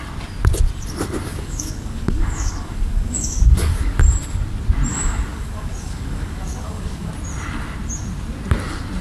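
Small birds chirping in short, high calls, about a dozen of them, over faint outdoor background, with a few sharp clicks between them.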